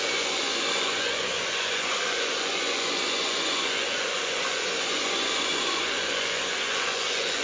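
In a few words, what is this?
hair dryer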